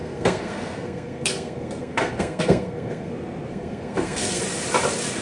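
Scattered knocks and clicks of kitchen things being handled, then a steady hiss that starts suddenly about four seconds in.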